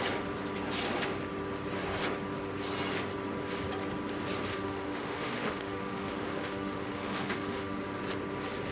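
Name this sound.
steel cable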